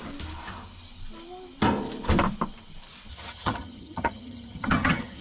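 A series of sharp knocks and clatters, about half a dozen, bunched in the middle and near the end, with faint pitched sounds between them.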